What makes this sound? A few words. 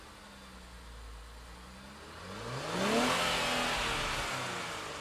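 car exhaust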